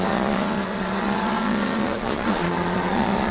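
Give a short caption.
Classic sports racing car's engine heard from inside the cockpit, pulling hard and rising in pitch.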